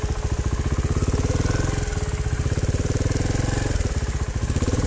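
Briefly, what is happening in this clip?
Trials motorcycle engine running.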